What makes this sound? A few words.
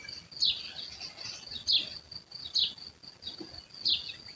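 birds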